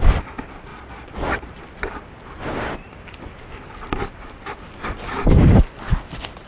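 Elk moving right at a trail camera: scattered soft footfalls and rustles of brush and hide close to the microphone, with one louder, heavier thud-and-rustle about five seconds in as an animal brushes or bumps the camera.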